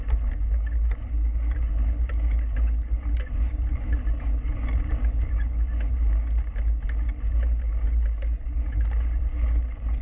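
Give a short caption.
Mountain bike rolling fast over a dirt track: a steady low rumble of wind buffeting the handlebar-mounted camera's microphone, mixed with tyre noise and small rattling ticks from the bike.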